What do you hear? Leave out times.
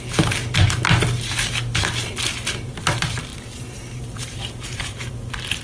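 Floam, slime packed with styrofoam beads, squeezed and kneaded by hand in a plastic tub.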